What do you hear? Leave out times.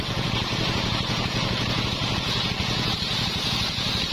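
Homemade circular saw ripping a plank of sengon wood lengthwise. The blade gives a steady high cutting whine over the continuous low drone of the motor driving it.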